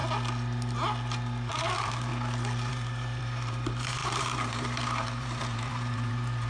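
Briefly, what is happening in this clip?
Omega J8006HDS single-auger masticating juicer running with a steady low motor hum while its auger crushes celery stalks, giving irregular bursts of crunching and snapping.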